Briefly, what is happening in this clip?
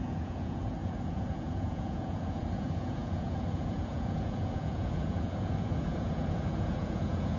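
John Deere S790 combine harvesters running while cutting and threshing wheat: a loud, steady machine drone.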